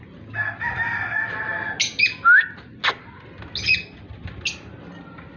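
Cockatiels calling: a drawn-out warbling call lasting about a second and a half, then a run of sharp, shrill squawks, the loudest about two and a half seconds in, and two shorter squawks later. A single sharp click about three seconds in.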